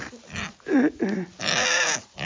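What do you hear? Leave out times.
A pig giving a string of short grunts close to the microphone.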